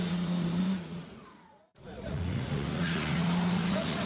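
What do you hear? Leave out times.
Off-road 4x4's engine revved hard and held at high revs while the truck claws up a deep mud trench.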